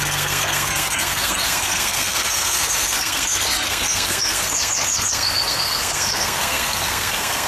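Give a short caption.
River water running steadily below.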